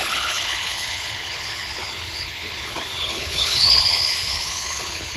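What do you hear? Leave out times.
Electric RC rally cars racing on dirt.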